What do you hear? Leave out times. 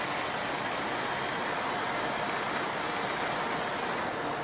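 Fiber cement board production line running: a steady mechanical din from the sanding machine and the belt-driven roller conveyor carrying a board, with a faint steady whine under it.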